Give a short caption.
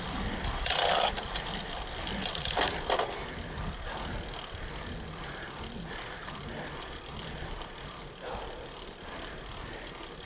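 A gravel bike rolling along city streets: steady tyre rumble and wind noise, broken by a few sharp rattling clacks.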